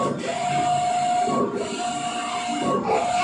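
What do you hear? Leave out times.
Large-format tarpaulin printer running.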